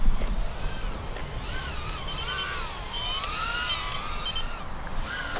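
Small brushless FPV micro quadcopter (Eachine Novice-i) whining as it flies in to land, the pitch rising and falling with the throttle, then stopping about four and a half seconds in.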